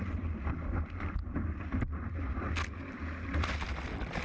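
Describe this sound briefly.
Rushing water and spray from riding a wave, picked up by an action camera on the surfboard's nose. A heavy, steady wind rumble sits on the microphone, and splashes of spray hit the housing again and again.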